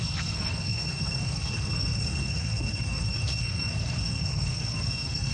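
Steady high-pitched insect drone, two held tones one above the other, over a constant low rumble.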